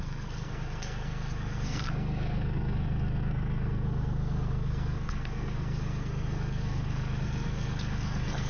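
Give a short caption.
Bobcat compact tractor's diesel engine running steadily at close range.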